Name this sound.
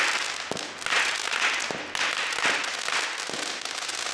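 fireworks cake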